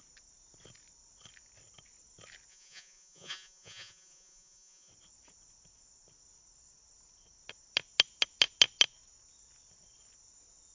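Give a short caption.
A small metal chisel tapping rapidly on a blue crystal in rock, making quick sharp clinks in four short runs with pauses and a few faint scrapes between. A steady high insect chirr runs underneath.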